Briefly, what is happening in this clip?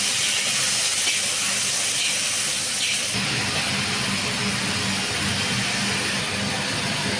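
Cubed potatoes sizzling in hot oil in a large iron kadai over a hissing gas burner, a steady rush of sound.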